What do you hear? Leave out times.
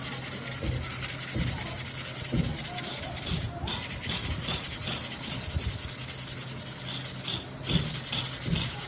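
An electric motor spins a wire wheel with a steady hum. Its pitch sags each time a small part held in pliers is pressed against the bristles, with scratchy bursts of wire brushing.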